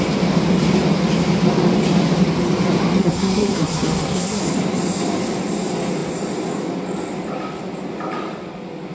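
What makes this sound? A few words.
train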